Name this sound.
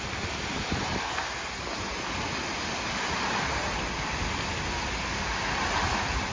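fountain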